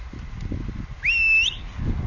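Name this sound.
cattle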